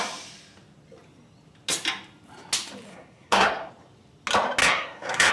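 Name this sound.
car lift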